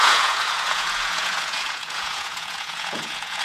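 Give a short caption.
Dry rice being poured into a small fabric shooting-rest bag through a narrow opening: crinkling and rustling of the bag first.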